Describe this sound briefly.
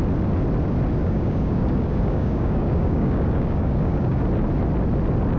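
Nitra 22 V8 race boat running at speed: a steady loud roar of engine, wind and rushing water that never lets up.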